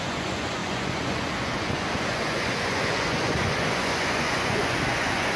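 Great Falls of the Passaic River: water pouring over the rock ledge with a steady rushing noise.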